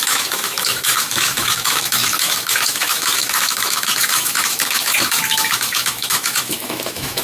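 Metal spoon stirring a drink in a clear plastic cup: rapid, light clicks of the spoon against the cup, thinning out near the end.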